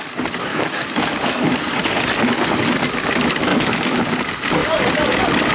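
Mountain bike riding fast down a rough, stony trail: tyres crunching and the bike rattling over loose rocks, a dense run of small knocks over a steady rush of noise.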